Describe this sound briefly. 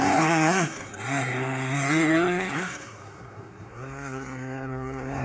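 Radio-controlled off-road buggy's motor revving as it is driven hard over dirt.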